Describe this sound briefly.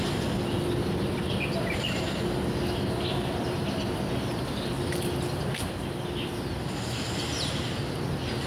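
A flock of small birds chirping and calling in the trees, many short overlapping chirps, over a steady outdoor background rumble.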